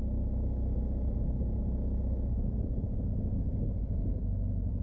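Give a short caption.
BMW R1250GS Adventure's boxer-twin engine running steadily as the motorcycle is ridden, a constant low rumble mixed with a rushing noise that swells and eases a few times.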